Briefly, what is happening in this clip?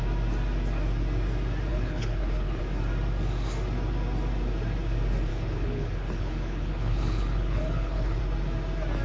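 Snobear's engine idling, a steady low hum heard from inside its closed cabin.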